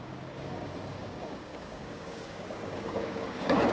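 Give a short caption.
Gotha-built tramcar running toward the listener on grass-laid track, getting louder as it nears.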